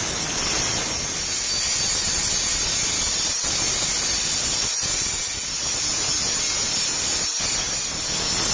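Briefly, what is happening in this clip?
Handheld angle grinder with an abrasive disc grinding a steel knife blade clamped in a vise.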